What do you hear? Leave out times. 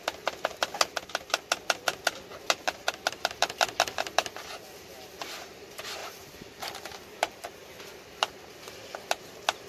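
Kitchen knife chopping vegetables on a plastic cutting board.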